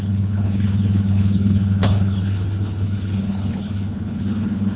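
Steady low hum throughout, with one sharp click about two seconds in as the small hinged wooden door of a toy barn model is swung open.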